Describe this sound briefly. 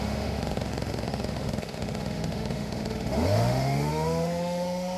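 Mitsubishi TL261 two-stroke brush-cutter engine, just started, idling.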